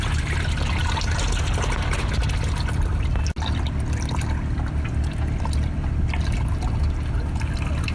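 Gear oil draining from the transmission drain plug of a JCB boom loader, pouring and splashing into a plastic catch tub, then trickling in thinner streams. A steady low hum runs underneath.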